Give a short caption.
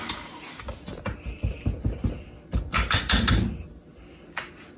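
KitchenAid stand mixer running steadily, its ice cream maker dasher churning ice cream thickened to soft serve.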